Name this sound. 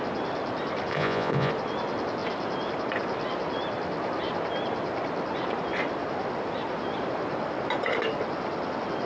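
insect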